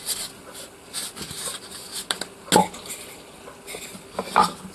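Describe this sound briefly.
Small wooden case parts being handled and fitted together: light clicks and rubbing of wood on wood.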